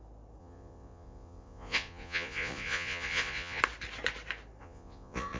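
Hands working raw quail pieces through an egg wash in a bowl: a couple of seconds of quick wet clicks and rubbing, then two sharp taps against the bowl that ring briefly near the end.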